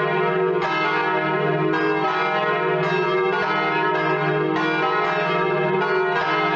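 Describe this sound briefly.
A peal of church bells ringing continuously, one stroke overlapping the next with no break.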